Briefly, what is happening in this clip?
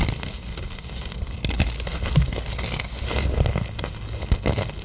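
Firm blocks of black iron oxide powder being crushed: an irregular run of crunching and crackling.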